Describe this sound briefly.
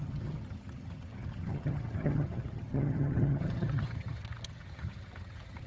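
Rain falling in a thunderstorm.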